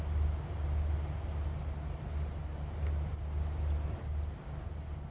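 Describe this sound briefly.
Steady low rumble of distant highway traffic.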